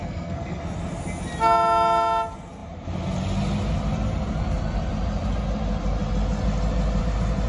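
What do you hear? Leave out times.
Diesel locomotives running as they move slowly past, their engines a heavy, steady rumble.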